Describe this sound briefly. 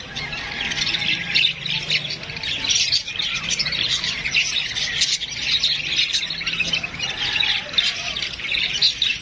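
A flock of caged budgerigars chattering, a dense, unbroken mass of quick chirps and warbles from many birds at once.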